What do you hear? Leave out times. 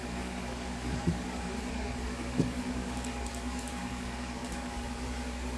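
Steady machine hum.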